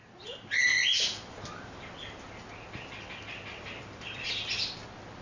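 40-day-old Shih Tzu puppies squeaking and whining in short high-pitched cries: a loud cry about a second in, a run of small squeaks, and another louder burst near the end.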